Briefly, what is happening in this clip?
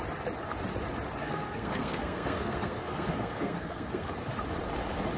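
Steady rush of sea water washing against shoreline rocks, mixed with wind buffeting the microphone.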